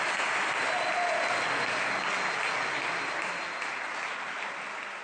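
Applause, fading away gradually to silence.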